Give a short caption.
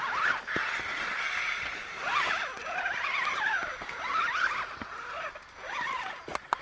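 Electric motors and gearing of RC rock crawlers whining, the pitch rising and falling over and over with the throttle as they climb over rock, with sharp clicks and scrapes of tyres and chassis on stone.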